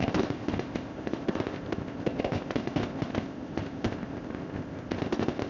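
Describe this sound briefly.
Aerial fireworks display going off.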